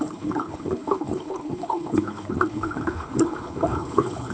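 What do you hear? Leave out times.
Underwater scuba breathing: a continuous gurgling.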